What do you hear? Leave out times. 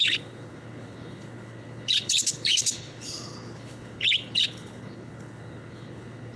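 Caged budgerigars chirping.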